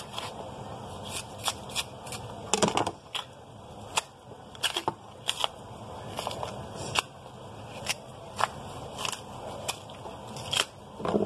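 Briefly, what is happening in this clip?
Small kitchen knife slitting and prying the peel off green bananas: scattered small clicks and scrapes of blade and peel, some against a plastic cutting board.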